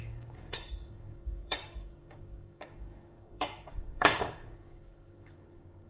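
Irregular light clicks and taps of a small metal utensil against a stone-like kitchen countertop as the folded dough's edge is pressed shut, about eight in all, the loudest about four seconds in, over a faint steady hum.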